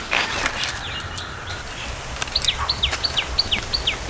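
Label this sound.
bird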